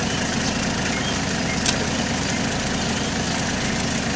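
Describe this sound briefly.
Small farm tractor engine idling steadily, with a few faint clicks.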